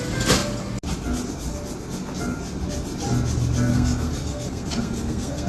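Repeated rubbing strokes of a foot file against the heel, scraping off hard callused skin.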